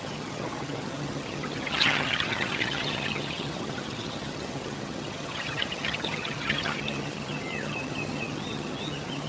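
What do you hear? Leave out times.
Gentle lapping of a calm, nearly waveless sea on a sandy shore.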